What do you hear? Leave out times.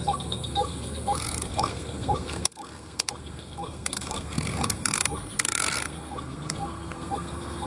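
White-breasted waterhen call played from an audio caller set beneath a decoy.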